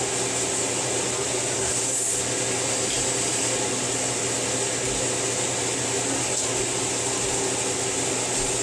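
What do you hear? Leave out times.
A steady mechanical hum at an even level.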